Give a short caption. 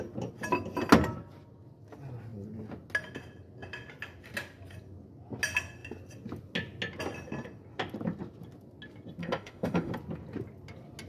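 Metal hand tools and bolts clicking and clinking in irregular bursts while a new engine mount is bolted in.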